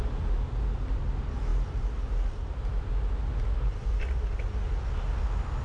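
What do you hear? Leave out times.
Steady low rumble of a bicycle rolling over brick paving, picked up by a camera mounted on the bike, with a few brief clicks and rattles along the way.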